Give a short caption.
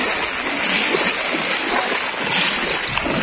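Muddy river floodwater rushing over a road and fields, a steady noise of flowing water.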